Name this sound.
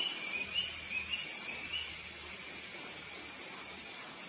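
gerygone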